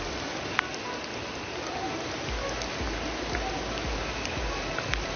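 Steady rain falling, an even hiss of rain on surfaces with a few sharp drop ticks.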